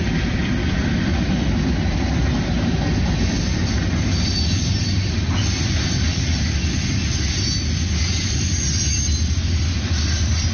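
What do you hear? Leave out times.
Freight cars of a CSX manifest train rolling past close by: a steady rumble of steel wheels on rail.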